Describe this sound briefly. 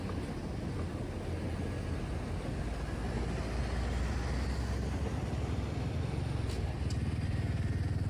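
Cars driving slowly past one after another over a level crossing, a steady low engine and tyre rumble.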